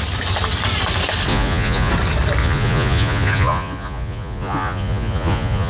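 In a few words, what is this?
frying fish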